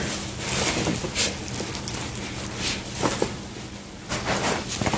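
Soft, irregular rustling and crinkling of tissue paper and a paper gift bag as a small dog, a Tibetan Spaniel, digs its head into the bag.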